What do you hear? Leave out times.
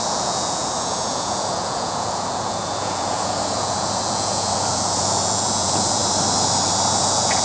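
Steady, high-pitched outdoor insect chorus droning without a break.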